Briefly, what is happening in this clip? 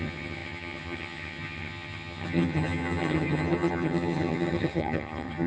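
Scuba diver breathing through a regulator underwater.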